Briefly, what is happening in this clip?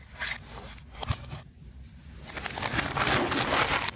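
3D puzzle pieces being handled and assembled: an irregular run of small clicks, scrapes and tearing sounds.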